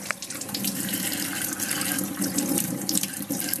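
Kitchen tap running steadily into a stainless steel sink as a gutted sea bream is rinsed under the stream, the water splattering over the fish and hands.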